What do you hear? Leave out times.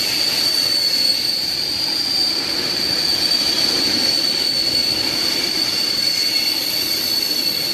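Freight train of open-top wagons rolling past close by: the rumble of wheels on the rails with a steady high-pitched squeal over it.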